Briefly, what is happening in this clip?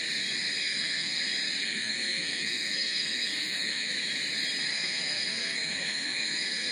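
Dense night chorus of crickets and other insects: several layers of steady high buzzing and trilling.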